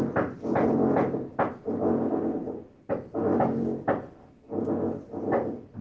Sound effects > Other mechanisms, engines, machines
Heavy hammering and drilling works in apt. zone 2
Three neighboring apartments decided to remodel simultaneously, and far from being angry, I decided to record a few minutes of the torture and share it with all of you, sonic nerds of the world. Perhaps the annoyance that will accompany me for a month will be useful to someone who needs this for a project. The package includes three zones: the hammering zone, the drilling zone, and an intermediate zone where both fight equally to drive the other neighbors crazy. Enjoy the horror.
constructing, demolition, drilling, hammering, remodel, tools